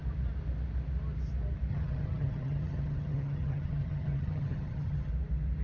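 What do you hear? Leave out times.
Steady low hum of a boat's engine running.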